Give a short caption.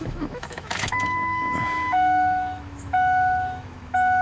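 Diesel pickup truck's dashboard warning chime as the key is switched on.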